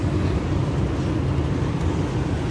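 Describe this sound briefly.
Steady low rumble of outdoor background noise from road traffic, with no distinct events.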